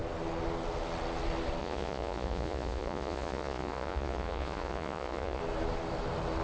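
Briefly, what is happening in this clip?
ATR 42-500 turboprop's two Pratt & Whitney Canada PW127 engines running with their six-blade propellers turning: a steady drone of several even tones over a low rumble, as the airliner moves slowly on the ground.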